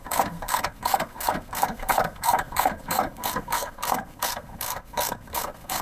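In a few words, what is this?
ratchet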